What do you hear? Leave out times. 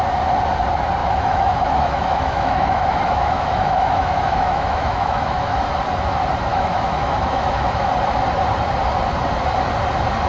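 TriMet MAX light rail train running, heard from aboard: a steady rumble of wheels on track with a constant mid-pitched hum.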